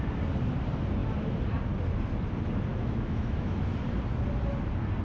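Steady low rumble of road traffic on a busy city boulevard, with no distinct events.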